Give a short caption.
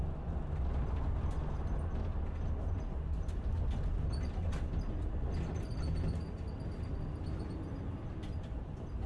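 Interior running sound of a Mitsubishi Fuso Aerostar (PJ-MP35JM) diesel city bus on the move.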